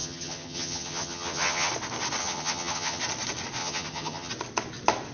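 McDonald's paper fries carton rustling and crinkling as it is handled and shaken to tip the fries out onto a paper wrapper, with a few sharp ticks near the end.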